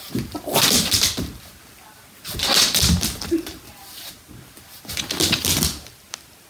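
A German Shepherd moving about right beside the phone on a hard floor: three bursts of close scuffling and rapid clicking, about a second each.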